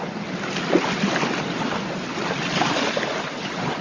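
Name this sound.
wind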